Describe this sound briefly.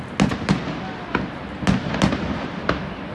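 Fireworks shells bursting in a string of sharp bangs, about eight at irregular intervals, over a steady noisy background.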